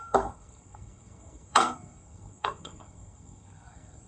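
Steel slotted spoon knocking and scraping against a nonstick frying pan while onions are stirred in oil: a few short sharp knocks, the loudest a little under two seconds in.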